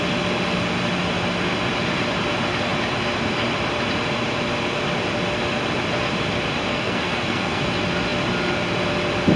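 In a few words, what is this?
machine hum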